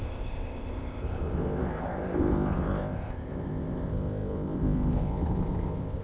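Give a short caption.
Honda Unicorn 160's single-cylinder engine revving, its pitch climbing and dropping back a couple of times as the throttle is opened hard for wheelie attempts.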